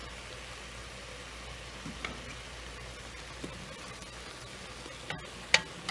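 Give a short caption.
Steady low hum and hiss of the zucchini pan cooking on the stove.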